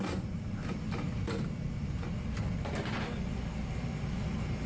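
Fish frying in a commercial deep fryer, the oil sizzling over a steady low hum. Wire fryer baskets clank against the steel fryer twice in the first couple of seconds.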